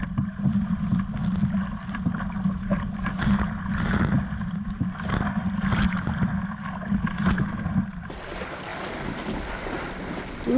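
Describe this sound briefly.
Hobie Adventure Island sailing trimaran kayak under sail in strong wind and chop: wind buffets the microphone while waves slap and splash irregularly against the hull.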